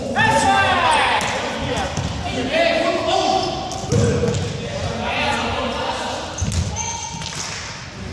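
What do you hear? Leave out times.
Several players calling and shouting to each other in a large, echoing sports hall.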